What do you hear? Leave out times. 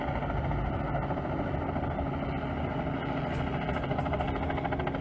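An engine running steadily with a low, even drone.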